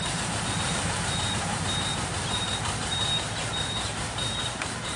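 Distant diesel locomotive engine running with a steady low throb as the train approaches. A short, high beeping note repeats about every 0.6 seconds over it.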